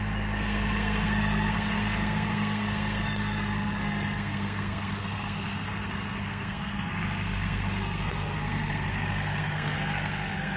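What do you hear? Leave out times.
Challenger farm tractor's diesel engine running as the tractor pulls away and drives up a gravel track.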